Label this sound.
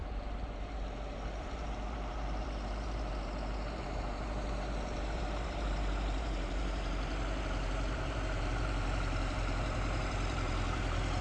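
vehicle engine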